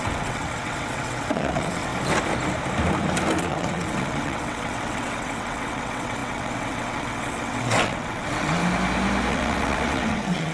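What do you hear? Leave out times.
A 1995 Ford L8000 rear-loader garbage truck's engine runs steadily at the curb while its rear cart tipper and hydraulics work, dumping a trash cart into the hopper.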